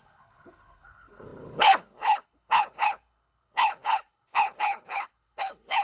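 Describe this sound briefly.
A puppy barking at a stranger who has come close, in high, sharp yaps.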